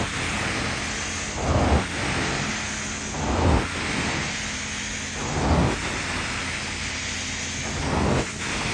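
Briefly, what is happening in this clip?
Hot water extraction carpet cleaning: a steady hiss of the extractor's vacuum and spray.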